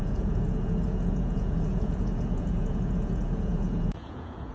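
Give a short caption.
Steady in-flight drone of an Airbus A380 heard inside its lavatory, a deep rumble with a faint hum on top, while the sink tap runs.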